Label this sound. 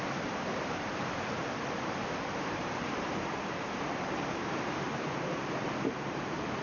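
falling water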